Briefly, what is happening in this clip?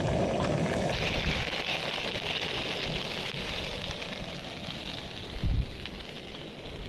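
Pork sausages sizzling in an oiled frying pan on a camping gas stove, a steady spitting hiss with small crackles.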